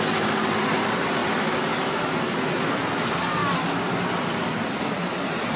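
Tractor engines running together as the tractors set off on a road run, a steady mechanical din with a low engine drone underneath.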